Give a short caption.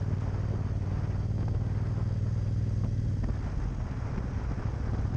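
Yamaha MT-07 Tracer's 689 cc parallel-twin engine running at low speed, mixed with heavy wind noise on the microphone.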